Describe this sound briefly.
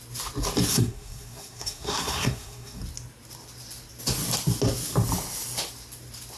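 Ice cream being eaten with a spoon: the spoon scraping and scooping in the bowl, with wet mouth sounds of eating.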